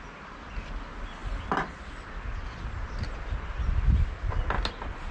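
Clicks and knocks of small chainsaw parts being handled and set down on a wooden pallet: one sharp click about two seconds in and two more near the end, over a low rumble.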